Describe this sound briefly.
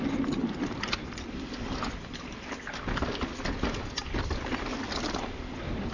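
Mountain bike riding fast down a rough downhill track: tyres rumbling over dirt and rocks, with frequent clicks and rattles from the chain and frame.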